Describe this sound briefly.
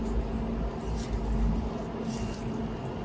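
Pot and utensil sounds at an induction hob: scattered clinks, knocks and soft squishes as bok choy leaves go into a pot of simmering broth and are stirred with a spoon, over a steady low hum.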